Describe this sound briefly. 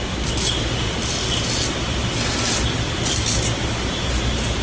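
Merkur 42 double-edge safety razor cutting stubble in short strokes around the mustache: about ten faint, brief, irregularly spaced scrapes of the blade through whiskers.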